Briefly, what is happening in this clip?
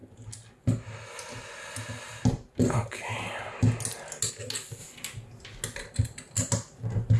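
Hand-handling of small plastic and metal parts: a 3D-printed plastic motor clamp and stepper motor are turned over, and a small screwdriver and a plastic card are set down. The result is irregular clicks and knocks.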